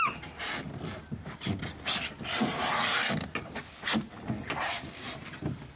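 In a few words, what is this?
child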